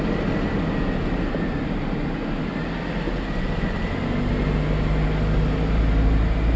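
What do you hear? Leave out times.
Jeep Wrangler driving on a dirt trail.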